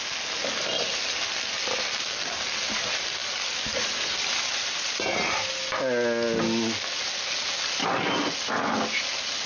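Food sizzling in hot oil in a wok and being stirred with a wooden spatula: a steady sizzle throughout, with a couple of sharp clicks a little past halfway and a louder surge of sizzling near the end.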